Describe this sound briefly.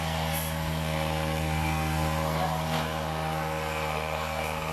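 Petrol brush cutter engine running fast with a steady buzz.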